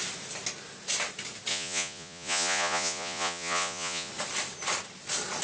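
Light, scattered clicks and knocks as a vacuum cleaner hose adapter is worked off a floor head, with the cleaner switched off.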